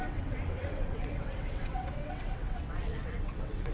Plaza el Descanso, Valparaíso, Chile - evening ambience
evening ambience at Plaza el Descanso, Valparaíso. At night time, tourists, locals, buskers and jugglers come here to chill and play. The place has its name (descanso means rest, break, recreation) from funeral processions, which used to stop here and have a rest on their way up to the cemetery on the hill
(SD702, DPA4060)
Valparaíso, Región de Valparaíso, Chile, 25 November 2015